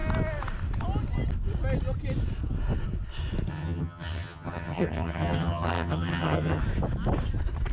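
Wind buffeting a body-worn action camera's microphone as the wearer runs, with footfalls on artificial turf and brief shouts from players.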